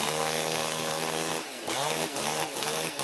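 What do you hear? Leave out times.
A 25cc Chinese Stihl-clone tree-climbing chainsaw's two-stroke engine runs just after a cold start on choke.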